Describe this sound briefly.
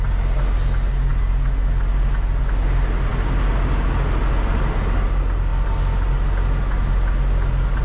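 Semi-truck diesel engine running steadily at low speed, heard from inside the cab as the tractor-trailer is maneuvered.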